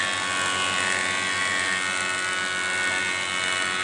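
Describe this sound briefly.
Stationary thickness planer, modified to feed slowly for a smoother finish, running and planing a board, with a steady multi-tone whine.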